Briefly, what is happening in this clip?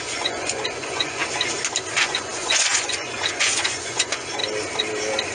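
Inside a semi-truck cab: steady engine and road noise, with scattered knocks and rattles from the cab.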